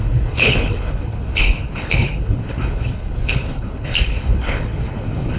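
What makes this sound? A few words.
pruning shears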